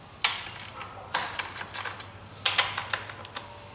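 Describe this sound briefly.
Irregular metallic clicks and taps of a small wrench working loose the 10 mm nuts that hold the recoil starter onto a Honda HRX217 lawn mower's engine shroud, over a steady low hum.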